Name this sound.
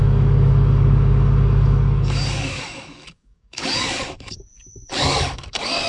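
engine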